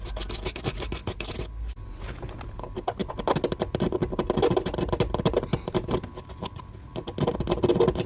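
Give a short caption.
Light scratching and clicking of tweezers working at an SMD LED on a TV backlight strip, coming in bursts with short pauses between them.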